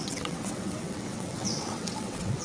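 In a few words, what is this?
animal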